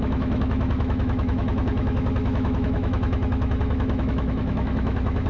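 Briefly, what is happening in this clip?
Small wooden fishing boat's engine running steadily under way, a loud, even, rapid chugging with a steady hum.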